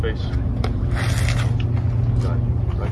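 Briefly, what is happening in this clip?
A steady low mechanical hum, like a motor running.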